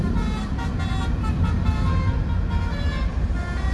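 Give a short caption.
A bus's Basuri telolet horn, a multi-tone air horn, playing a tune of quickly changing notes over the low rumble of road traffic.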